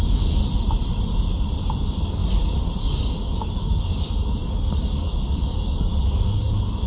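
Ford Transit diesel engine idling, heard as a steady low rumble from inside the cab, with a few faint taps. Near the end the rumble suddenly gets louder.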